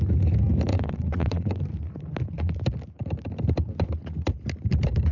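Kick scooter rolling over pavement: a heavy low rumble with a fast, irregular run of clicks and knocks.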